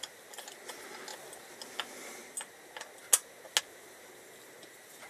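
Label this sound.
Allen key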